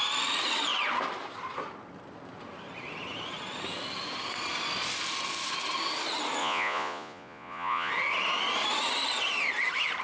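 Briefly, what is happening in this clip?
Electric motor of a radio-controlled car whining, rising and falling in pitch again and again as the throttle is worked, over a steady hiss.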